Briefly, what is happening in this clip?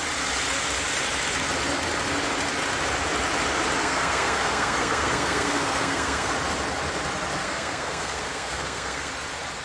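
Model electric train running around the layout track.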